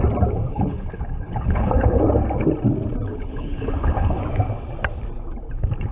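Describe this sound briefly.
Scuba diver's regulator breathing heard underwater: rumbling, gurgling exhaled bubbles.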